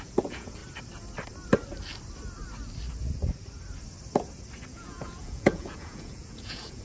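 Soft tennis rackets striking the soft rubber ball during a rally: sharp pops about every one to two seconds, four of them loud. Faint chirps sound between the hits.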